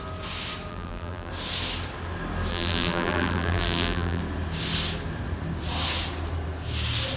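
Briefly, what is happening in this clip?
Soft broom sweeping wet tiles.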